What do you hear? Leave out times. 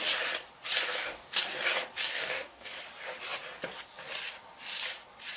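A hand rubbing and stirring a dry mix of corn semolina, fine semolina and flour in a bowl.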